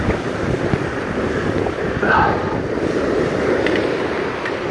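Steady wind noise and surf hiss, with a brief short sound about two seconds in.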